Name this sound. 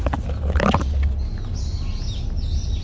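bird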